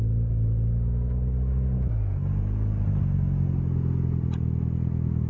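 Nissan sedan's engine idling steadily through a dual-tip exhaust, just after a SeaFoam intake cleaning, as it burns off the cleaner and carbon deposits.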